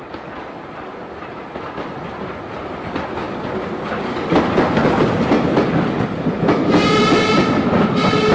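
LSWR O2 0-4-4T steam tank engine hauling its coaches close past, the running noise and the wheels clattering over rail joints growing louder, with a steam whistle sounding twice near the end: one blast of over a second, then a shorter one.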